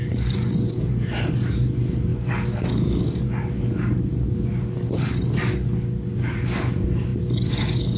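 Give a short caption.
Domestic cat purring steadily close to the microphone while it kneads and nuzzles a person's hair, with repeated short rustles in the hair.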